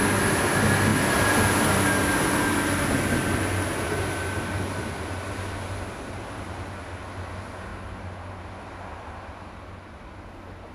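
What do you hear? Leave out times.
Irish Rail 22000 class InterCity Railcar diesel multiple unit passing through a station.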